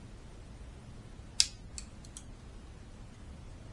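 Side cutters snipping into the old laptop charging port: one sharp snip about one and a half seconds in, followed by three lighter clicks.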